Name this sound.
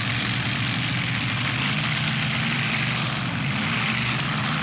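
race car engine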